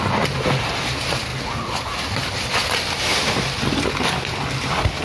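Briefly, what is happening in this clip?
Cows tearing and chewing fresh green grass at close range: irregular crunching and snapping of stalks.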